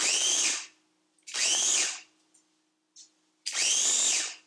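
Electric mini food chopper pulsed three times while whipping butter, each run short, its motor whine rising as it spins up and dropping as it stops.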